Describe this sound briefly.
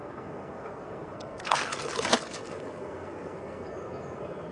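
Hooked northern pike thrashing at the water's surface on a fishing line.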